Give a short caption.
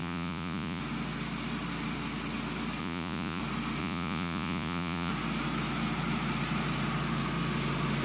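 Wood-Mizer LT15 Wide band sawmill running under load as its band blade saws lengthwise through a large cypress log: a steady engine drone with the hiss and rattle of the blade in the wood.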